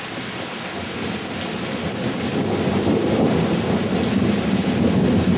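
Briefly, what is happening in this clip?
Thunder rumbling over steady rain.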